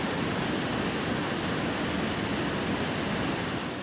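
Rushing whitewater of a rain-swollen mountain stream, a steady, even rush of water that fades out near the end.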